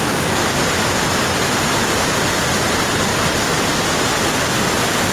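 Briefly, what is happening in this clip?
Steady, loud rush of a large waterfall pouring into a rocky river gorge.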